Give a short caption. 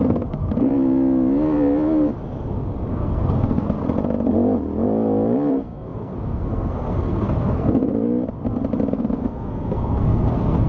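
Enduro motorcycle engine heard from on the bike, revving hard and easing off over and over, its pitch climbing through each gear and falling as the throttle closes.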